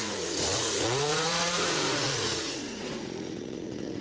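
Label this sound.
chainsaw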